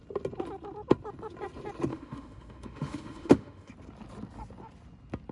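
Blue plastic lid being fitted onto a white plastic chicken waterer: scattered knocks and clicks of plastic on plastic, the sharpest about three seconds in.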